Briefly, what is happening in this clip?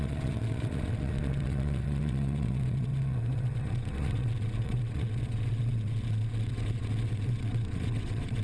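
KTM RC8's V-twin engine pulling the bike along at road speed, heard from on board, with wind rush over it. The engine note holds steady for long stretches and changes pitch a few times as the throttle and gears change.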